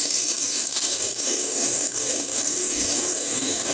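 Chopped onions and garlic-ginger paste frying in oil in a pan, a steady, even sizzle.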